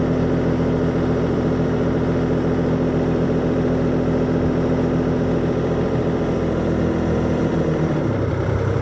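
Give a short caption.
Diesel engine of a 2002 New Holland TN55 loader tractor running steadily as the tractor drives.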